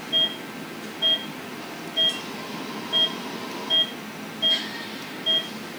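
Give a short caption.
Anaesthesia patient monitor beeping in time with the anaesthetised dog's heartbeat.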